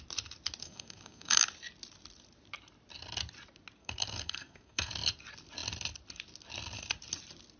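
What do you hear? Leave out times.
Snap-off utility knife blade cutting and scraping a dry bar of soap: runs of quick, crisp strokes with crunchy shavings, broken by brief pauses.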